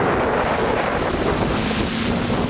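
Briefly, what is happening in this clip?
Steady rushing noise of an FPV drone in flight: propeller wash and airflow buffeting the onboard camera's microphone.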